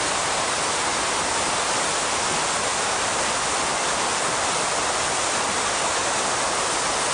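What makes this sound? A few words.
river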